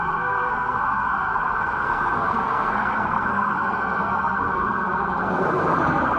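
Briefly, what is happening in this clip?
Ambulance siren on emergency response.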